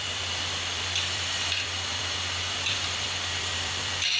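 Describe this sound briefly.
An opened computer hard drive spinning its aluminium platter under power: a steady high-pitched whine over a low hum.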